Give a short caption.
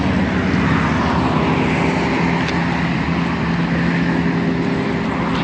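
Classic Mini's four-cylinder engine idling steadily while parked.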